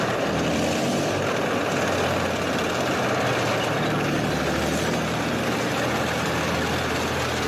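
Heavy Soviet ISU-series tracked self-propelled gun driving past, its V12 diesel engine running with a steady low drone under the constant noise of its tracks on the pavement.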